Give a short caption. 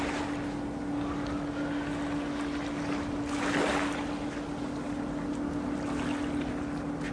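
Distant ferry's engines droning steadily across the water over wind and lapping waves.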